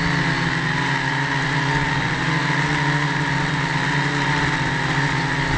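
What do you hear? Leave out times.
Small quadcopter's electric motors and propellers whining continuously, the pitch wavering up and down with the throttle over a steady hiss.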